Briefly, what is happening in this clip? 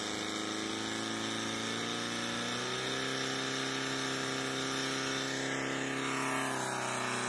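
Portable fire pump's engine running at high revs under load, driving water through the attack hoses.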